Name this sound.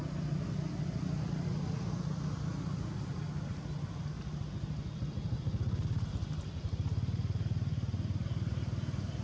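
background noise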